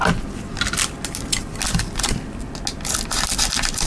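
Panini Court Kings basketball card pack wrapper crinkling as it is handled, then scissors snipping into the wrapper to open it, a quick cluster of faint clicks and crackles about three seconds in.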